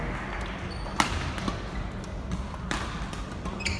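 Badminton hall: sharp racket hits on shuttlecocks, the loudest about a second in and another near three seconds, with brief squeaks near the end.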